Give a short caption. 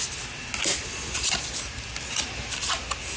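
Baseball trading cards being flipped through by hand, each card slid off the front of the stack to the back: a run of quick, irregular flicks and swishes.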